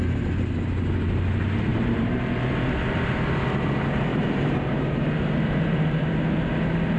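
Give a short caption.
2009 Yamaha Vector snowmobile's four-stroke three-cylinder engine running under way on the trail, over a constant rush of track and air noise.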